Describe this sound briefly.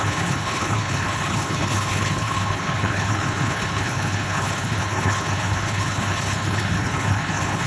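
Wood lathe running steadily with a turned wooden spindle spinning on it: a constant low hum with a thin steady whine above it.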